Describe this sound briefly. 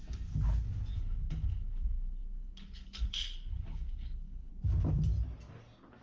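Aqua Lung Rogue BCD being handled: its nylon straps and plastic buckles rustle, scrape and click, with several dull thumps as the jacket is moved about.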